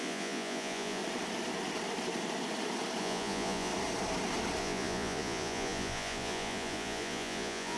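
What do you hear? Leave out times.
Small waterfall cascading over rocks close by: a loud, steady rush of water.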